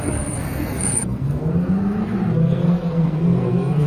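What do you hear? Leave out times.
Several Ferrari sports cars driving past in a line, their engines revving and accelerating.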